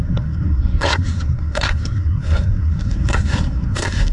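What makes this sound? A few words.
scraping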